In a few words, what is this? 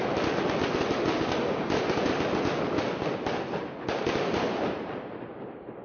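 firecracker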